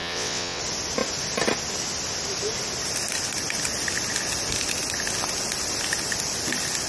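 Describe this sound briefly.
Green peppers sizzling in a frying pan on a camp gas burner.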